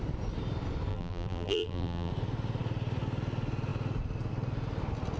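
Royal Enfield Bullet 350's single-cylinder engine running on the move, a steady low beat that evens out about one and a half seconds in. A very brief pitched blip sounds just before that.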